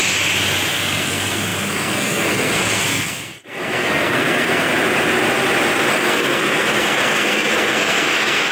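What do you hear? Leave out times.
A large diesel coach passes on the road.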